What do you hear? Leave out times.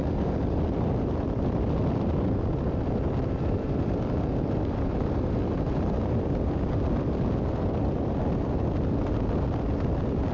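Motorcycle riding at speed: heavy wind rushing over the bike-mounted camera's microphone, with the engine's steady tone beneath it.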